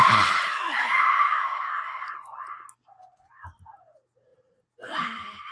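A person breathing out a long, breathy "haaah" of hot breath for about three seconds, acting out warming a cold nose, with a second, shorter breath near the end.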